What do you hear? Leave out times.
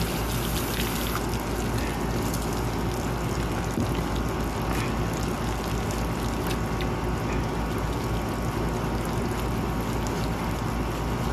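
Steady running, trickling water.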